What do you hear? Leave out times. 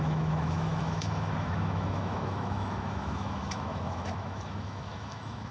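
Car on the road: tyre and engine noise.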